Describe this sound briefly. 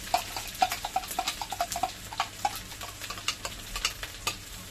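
Ground chilli-belacan paste sizzling in hot oil in a wok, with a metal spatula scraping and tapping against the pan as it is stirred.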